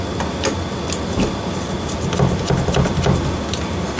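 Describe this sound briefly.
Small screwdriver turning a screw into the metal chassis of a 00 gauge model locomotive.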